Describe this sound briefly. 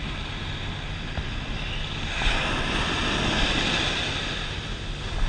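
Small surf washing up on a sand beach.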